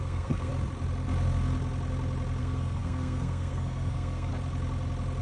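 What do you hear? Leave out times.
Engine idling steadily, an engine sound for a toy backhoe loader.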